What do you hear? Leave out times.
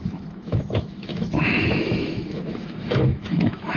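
Screwdriver and bolt clicking and knocking against metal under the car as the torsion bar is levered down to let the bolt through.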